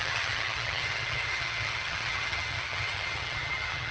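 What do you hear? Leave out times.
Jet2 Boeing 737's CFM56 turbofan engines running up to takeoff power.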